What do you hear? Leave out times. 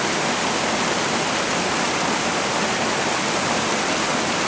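A small stream's waterfall rushing steadily over rocks, a constant hiss of falling and splashing water.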